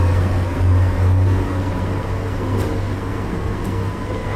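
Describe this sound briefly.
Cummins DMF14HZ diesel engine of a KiHa 40 railcar running with a steady low drone that slowly grows quieter.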